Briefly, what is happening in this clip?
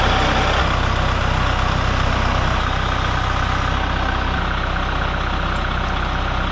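Compact tractor engine idling steadily.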